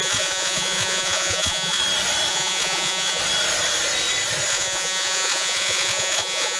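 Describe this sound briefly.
Black & Decker PAV1205 Pivot 12-volt handheld car vacuum running steadily with a high motor whine while its nozzle is drawn over the carpet.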